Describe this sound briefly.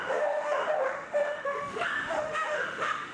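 Many shelter dogs in their kennels barking and yipping at once, a continuous din of overlapping barks with no break.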